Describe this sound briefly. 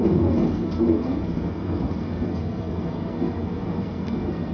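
Inside the shower room of the moving 285-series Sunrise Seto sleeper train: the steady rumble of the running train.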